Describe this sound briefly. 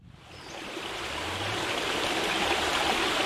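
Steady rushing noise like flowing water from a stream.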